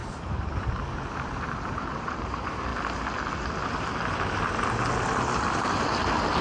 Sound effects > Vehicles
Car driving by. Recorded with a phone on a cold, cloudy day.
car, tire, road